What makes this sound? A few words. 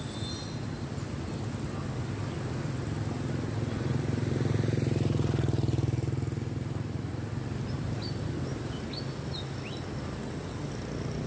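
motorbike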